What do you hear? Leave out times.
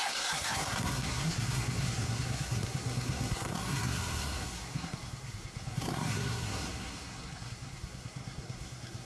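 Harley-Davidson Switchback FLD's air-cooled Twin Cam 103 V-twin being started.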